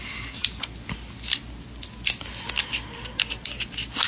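About a dozen small, sharp clicks at uneven intervals, close to the microphone, over a faint low hum.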